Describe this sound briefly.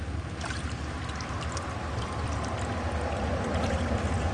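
Small splashes and trickling of water among young koi crowded in a floating net as a hand reaches in among the fish, over a steady low hum.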